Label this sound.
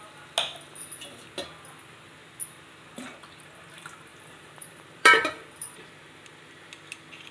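pouring water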